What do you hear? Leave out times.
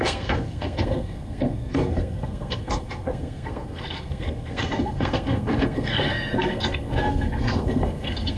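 Scattered clicks and knocks of hands working fuel-line quick-connect clips and fittings under a van.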